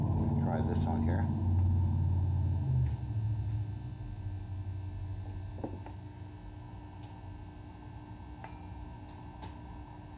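Steady low electrical hum from a running 200-watt RF unit and its high-voltage rig. It cuts off suddenly about two and a half seconds in, leaving a quiet background with a few scattered sharp clicks.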